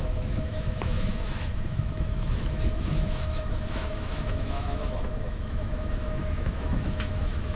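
Electric commuter train running at speed, heard from inside the passenger car: a steady low rumble with a faint steady whine over it and a few light clicks.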